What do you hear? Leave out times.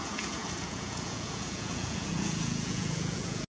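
Road traffic.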